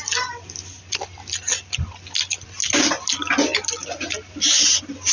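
Close-up eating sounds from a meal of grilled fish and rice eaten by hand: irregular soft clicks and smacks of chewing and of fingers working the food, with two short hissing sounds near the end.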